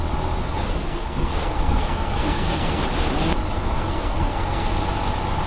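Motorcycle engine running steadily while riding at cruising speed, a deep rumble with a faint steady whine, and wind rushing over the microphone.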